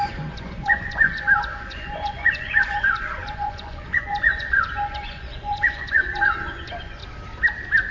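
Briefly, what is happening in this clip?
Birds calling.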